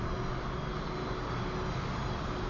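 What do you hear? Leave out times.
Steady wind rush and road noise from riding a fat-tire e-bike along a street.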